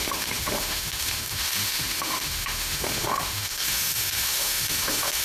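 Beef strips and onions sizzling in a frying pot as chopped green onions are tipped in from a ceramic bowl, with scattered light knocks and scrapes. The sizzle grows louder about two-thirds of the way through.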